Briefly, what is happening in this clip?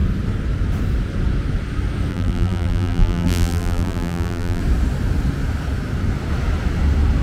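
Road traffic as a steady low rumble.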